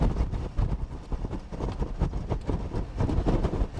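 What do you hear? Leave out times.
Tropical-storm wind gusting.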